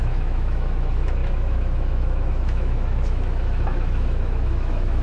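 Boat engines idling with a steady, loud low rumble.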